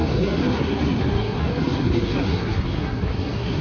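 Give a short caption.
Covered hopper cars of a freight grain train rolling past at speed, their steel wheels clacking over the rail joints in a fast, steady rhythm over a constant rumble.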